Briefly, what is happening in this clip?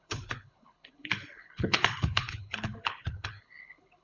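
Typing on a computer keyboard.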